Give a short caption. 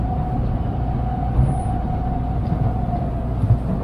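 Inside an N700A Shinkansen car while the train runs.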